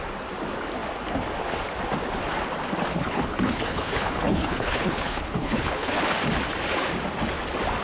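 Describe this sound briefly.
Kayak moving through a shallow creek riffle.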